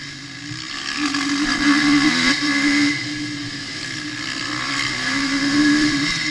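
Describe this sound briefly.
Suzuki RM-Z250 single-cylinder four-stroke motocross engine heard close up from on the bike, its revs rising and falling through corners and straights.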